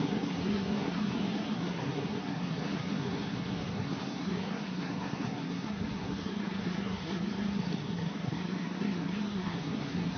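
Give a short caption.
Steady low rumble of background noise.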